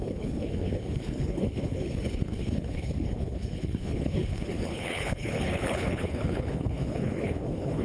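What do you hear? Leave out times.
Gaui X5 electric RC helicopter in flight.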